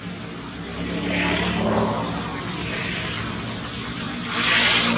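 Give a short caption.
Motor vehicle engine running with a steady low hum.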